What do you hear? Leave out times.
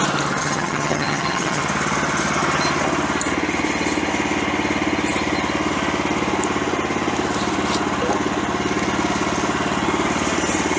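The gasoline engine of a Woodland Mills HM126 portable bandsaw mill running steadily.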